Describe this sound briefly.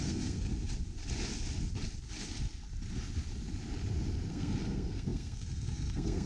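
Heavy wind noise buffeting an action camera's microphone while skiing downhill.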